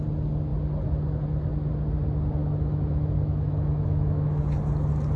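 Steady low machine hum, one unchanging pitch with a low rumble underneath.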